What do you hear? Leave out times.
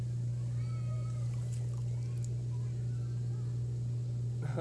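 A steady low hum, unchanging, with faint wavering voice-like sounds in the background.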